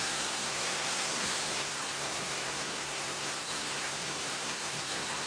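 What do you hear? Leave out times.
Waterfall pouring into a pool: a steady, even rush of falling water.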